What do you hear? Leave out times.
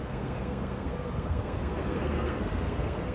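Road traffic.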